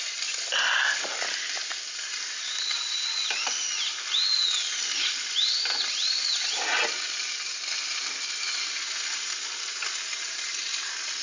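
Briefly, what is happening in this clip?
Steady sizzle of a ham, cheese and sausage sandwich frying in butter, with a few sharp knocks and short high chirps now and then.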